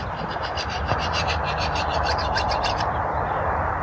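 An animal's rapid pulsed call, about eight even pulses a second, stopping about three seconds in, over a steady faint hiss.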